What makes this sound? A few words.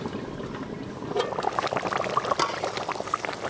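boiling curry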